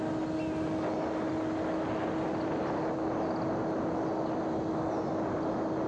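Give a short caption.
Small homemade radio-controlled plane's electric motor and 5-inch propeller droning in flight at a steady throttle under autopilot. One unchanging hum sits over a steady noisy rush.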